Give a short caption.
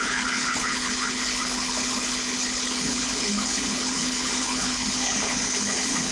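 Aquarium filter running: a steady rush of moving water with a constant low hum.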